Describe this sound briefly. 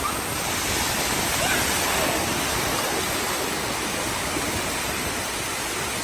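Sea surf: small waves breaking and washing over the shallows in a steady rush, with wind buffeting the microphone.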